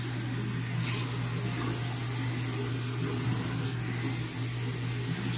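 Tap water running steadily into a container, being filled with room-temperature water.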